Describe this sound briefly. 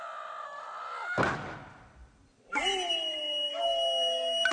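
Traditional Japanese hand-drum (tsuzumi) players' drawn-out vocal calls (kakegoe), three long cries that slide in pitch, each broken off by a sharp ringing tsuzumi stroke.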